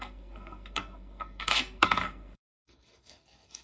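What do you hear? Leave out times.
Small metal ball clinking and rattling around a wooden-and-wire rolling-ball desk toy as a cat paws at it, in repeated bursts of ringing clatter, about six louder ones.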